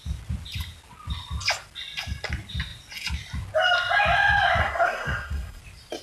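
A rooster crows once, starting about three and a half seconds in: a single crow lasting about a second and a half that drops away at the end. Under it there is a steady run of soft low thumps, several a second.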